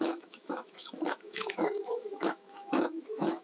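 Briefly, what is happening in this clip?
Crushed, green-tinted ice being bitten and chewed close to the microphone: rapid, irregular crunches and crackles.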